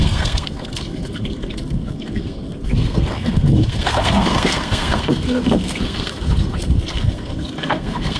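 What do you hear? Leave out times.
Water lapping and slapping against a small wooden outrigger canoe, with wind rumbling on the microphone and scattered light knocks on the hull.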